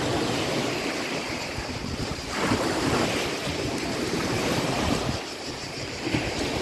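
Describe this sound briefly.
Small waves breaking and washing over a pebble beach, rising and falling in swells, with wind buffeting the microphone.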